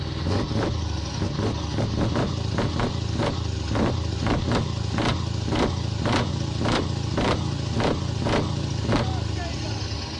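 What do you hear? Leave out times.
Scania R500 truck's V8 diesel being revved hard through its side exhaust pipe, the engine note swelling and falling.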